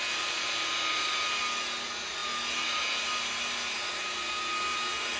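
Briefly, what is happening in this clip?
DeWalt rotary polisher with a foam pad running steadily while it buffs cutting compound into fresh paint on a panel.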